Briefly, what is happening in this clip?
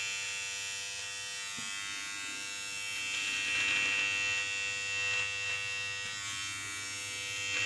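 A Gillette Intimate cordless, battery-powered hair trimmer with an 11 mm guide comb runs steadily against a goatee.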